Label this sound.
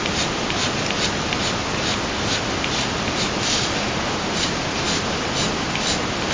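colored pencil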